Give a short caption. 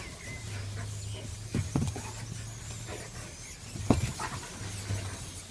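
German Shepherd dog fighting a mink in grass: irregular snaps, scuffles and panting.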